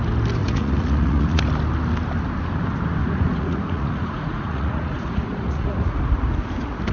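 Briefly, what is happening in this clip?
Steady rush of flowing river water, with road traffic running over the bridge.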